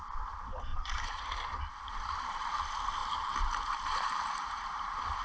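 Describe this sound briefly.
Rushing river water around a whitewater kayak running a small rapid.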